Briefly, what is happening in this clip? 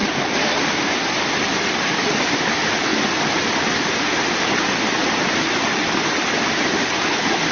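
Small waterfall cascading over boulders: a steady rush of water.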